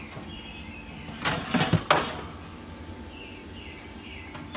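Wire cooking rack of a Masterbuilt electric smoker rattling and clattering as it is slid into the cabinet: a quick cluster of metallic knocks and scrapes about one and a half seconds in.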